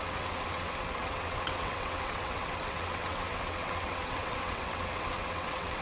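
Steady background hum and hiss with two faint steady tones, and faint, irregular light ticks roughly once or twice a second.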